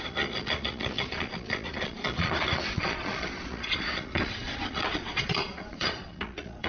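A chef's knife sawing back and forth between two ceramic plates, cutting through a layer of cherry tomatoes; the blade rasps and scrapes against the plates in quick repeated strokes, with a few sharper clicks in the second half.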